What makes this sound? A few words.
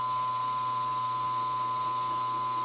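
air jet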